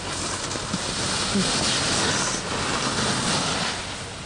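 Rushing hiss of sliding fast downhill over snow, with wind on the microphone, swelling louder about two seconds in.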